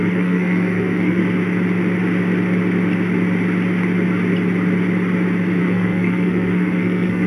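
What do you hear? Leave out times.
Steady low drone with a constant humming tone, and a few faint, brief high bird chirps scattered through it.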